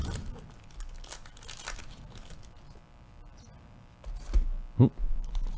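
Foil wrapper of a trading card pack being torn open and crinkled by hand in scattered rustles, quieter in the middle, with a few more short handling sounds near the end.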